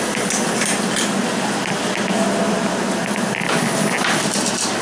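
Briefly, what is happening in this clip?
Cat eating from a bowl.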